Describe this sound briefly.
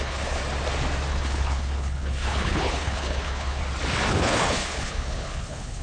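Small waves lapping on a sandy beach, each wash swelling and fading.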